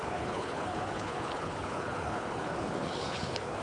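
Steady low outdoor background rumble, with a few faint high ticks about a second in and again near the end.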